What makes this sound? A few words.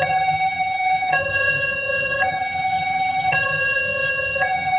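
level crossing alarm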